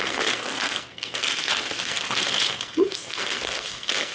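White tissue paper rustling and crinkling as it is unfolded and pulled back by hand, in quick irregular crackles with a sharper crackle near the end.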